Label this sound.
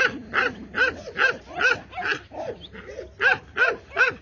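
dog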